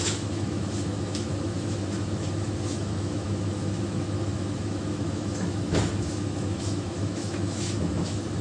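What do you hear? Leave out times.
Shredded cabbage, carrot and onion sizzling in a hot frying pan while being stirred and tossed with a wooden spatula, with sharp scrapes and knocks of the spatula against the pan.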